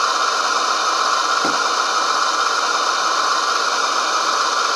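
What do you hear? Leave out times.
Tsunami2 sound decoder in an HO scale Athearn Genesis ES44DC model, playing the GE diesel prime mover run straight up to notch 8, full throttle, through the model's small speaker. The engine sound holds steady at that notch.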